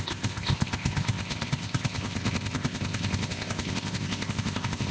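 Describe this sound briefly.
A small engine pulling away.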